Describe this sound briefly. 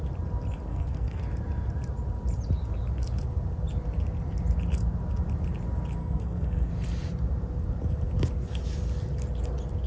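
Gray squirrel gnawing and chewing a walnut held in its forepaws: a long run of small irregular crunching clicks over a steady low background rumble.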